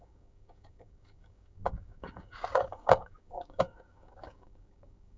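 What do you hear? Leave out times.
Cloth rubbing over the plastic case of a cassette Walkman, with a few light clicks and knocks as the player is handled and turned over.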